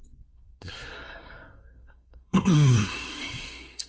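A man breathes in softly, then lets out a long voiced sigh that falls in pitch and trails off. A single sharp click comes near the end.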